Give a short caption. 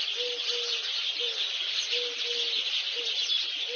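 Field recording of elegant crested tinamou (martineta, Eudromia elegans) calls.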